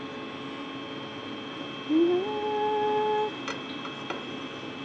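Steady electrical hum. About two seconds in, a short louder tone slides up, holds for just over a second and stops abruptly. A few light clicks follow.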